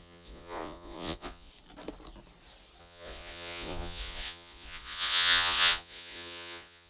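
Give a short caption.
Packaging being handled.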